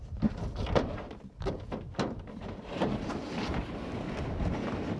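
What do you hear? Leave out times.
Plastic storage tub dragged out by its rope and slid over a ribbed plastic truck bed liner, with scraping stretches and scattered knocks and clunks of the plastic tub and its lid.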